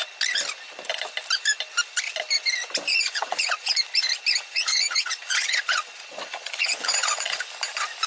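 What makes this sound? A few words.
faucet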